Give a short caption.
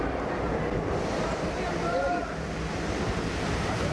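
Moving passenger train heard from an open coach door.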